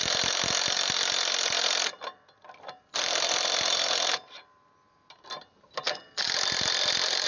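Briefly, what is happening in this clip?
DeWalt cordless impact driver with a deep-well socket hammering a hex nut down a long U-bolt's threads.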